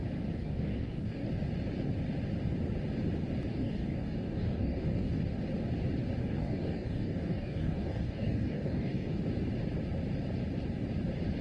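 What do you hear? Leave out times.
Steam fumarole venting: a steady, deep rushing of steam escaping from the vent, unbroken throughout.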